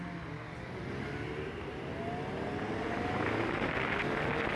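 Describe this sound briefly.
Wind noise on the microphone over a motorcycle's engine while riding at speed.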